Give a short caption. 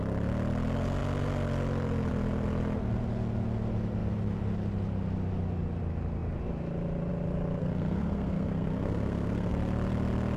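Adventure motorcycle engine under way, its revs rising and falling with throttle and gear changes.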